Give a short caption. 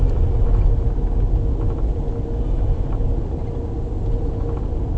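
Amtrak passenger train running at speed, heard from inside the car.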